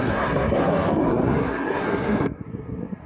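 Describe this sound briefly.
Boeing 737-800 jet engines at takeoff thrust: a steady, loud roar as one accelerates down the runway.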